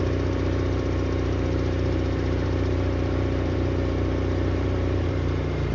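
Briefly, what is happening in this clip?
Case 1816C skid steer's gas engine running steadily at idle on half choke.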